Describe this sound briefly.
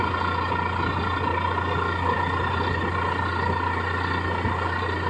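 Truck-mounted borewell drilling rig running steadily: a constant low engine drone with steady high tones from the air compressor and drilling gear over a rushing noise.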